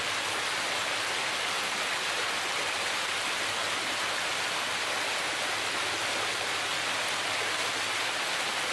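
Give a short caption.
Shallow stream rushing and splashing over a rocky bed and small ledges, a steady even rush of water.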